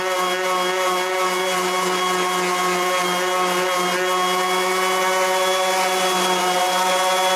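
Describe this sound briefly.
A 125 mm random orbital sander running on a board of pallet wood with a Mirka abrasive disc: a steady motor whine over a low hum, its pitch holding constant throughout.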